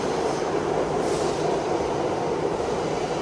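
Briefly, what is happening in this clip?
New York City IRT subway train of stainless-steel cars moving along the platform track, a steady, unbroken noise of wheels on rail.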